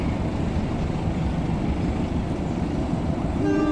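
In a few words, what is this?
train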